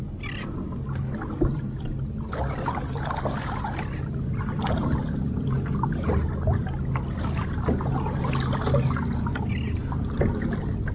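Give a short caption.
Small waves lapping and splashing against the plastic hull of an Old Town Predator fishing kayak, with scattered light knocks and clicks from the boat and its gear, over a steady low rumble.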